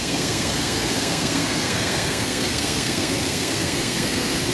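Waterfall pouring into a rocky plunge pool: a steady, unbroken rush of falling water.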